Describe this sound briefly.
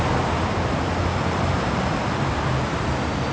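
Steady rumble of city traffic, slowly growing fainter.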